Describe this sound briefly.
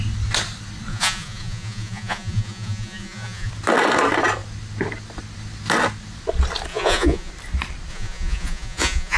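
Large mud crab shells being cracked and pulled apart by hand on a wooden board: a long run of sharp, separate cracks and snaps.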